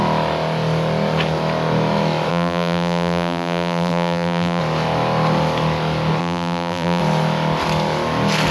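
Engine of a motorized hose-and-lance crop sprayer running at a steady speed, with a few brief knocks or rustles near the end.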